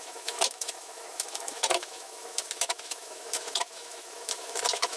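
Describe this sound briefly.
Small metal rollers clinking as they are handled and set down one at a time on plywood.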